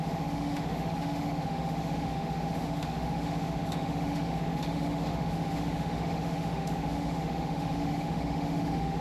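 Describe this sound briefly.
A steady machine hum with several held tones, one of them pulsing, and a couple of faint metal clicks as a motorcycle exhaust pipe is handled and fitted.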